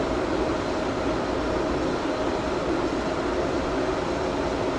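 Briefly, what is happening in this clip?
Cooling fans of a GPU mining rig's server chassis running steadily just after first power-on, a constant whoosh of moving air with a steady hum.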